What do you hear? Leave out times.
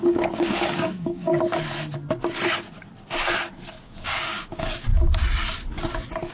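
Plastic pipe fittings being handled and screwed together: a faint, irregular run of short scraping and rubbing strokes with sharp clicks as the threads of blue compression fittings and a black plastic elbow turn against each other.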